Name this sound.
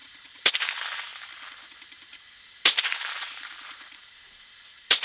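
rifle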